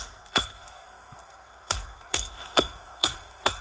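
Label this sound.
hatchet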